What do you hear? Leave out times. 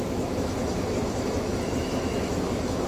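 Passenger train running slowly out of a station, heard from an open carriage window: a steady rumble of the running gear and the moving air.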